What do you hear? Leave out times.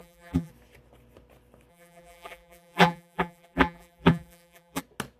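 A tarot deck being shuffled by hand, the cards slapping together in sharp clicks.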